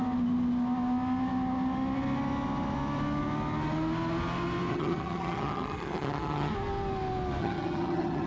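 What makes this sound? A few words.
race car engine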